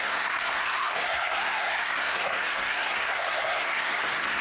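Studio audience applauding steadily, with a few voices faintly heard over the clapping.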